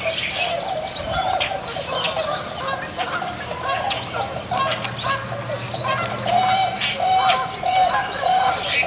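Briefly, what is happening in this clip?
A large flock of waterfowl, tundra swans and Canada geese, calling without a break: many overlapping honks and hoots blending into one steady chorus, with sharper chirps and squeaks of smaller birds over it.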